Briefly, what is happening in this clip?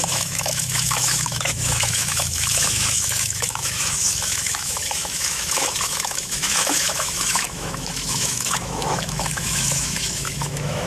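Wet gritty sand-and-gravel clumps being crumbled and squeezed by hand in a basin of water: sloshing, splashing and trickling, with many small crackles of grit.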